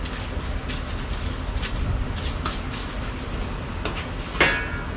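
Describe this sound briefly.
Handling at a charcoal kettle grill over a steady low background rumble.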